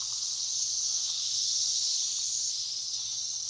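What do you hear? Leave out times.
Dense chorus of periodical cicadas (Magicicada).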